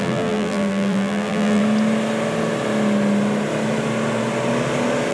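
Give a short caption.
Engines of off-road 4x4 vehicles running under load as they wade through a muddy pond: a steady engine drone whose pitch rises and falls slightly.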